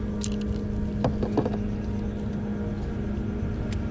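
Steady low hum of a motor running, with a few short sharp clicks in the first two seconds.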